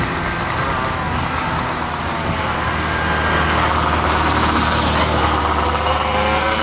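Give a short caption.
Several Piaggio Ape three-wheelers racing up the road one after another, their small engines revving high. The engine note rises and falls in pitch several times as the vehicles come by.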